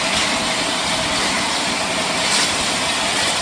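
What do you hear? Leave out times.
Steam locomotive letting off steam with a loud, steady hiss.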